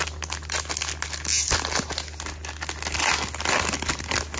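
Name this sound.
card pack wrapper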